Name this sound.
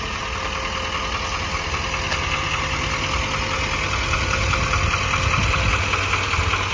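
diesel engine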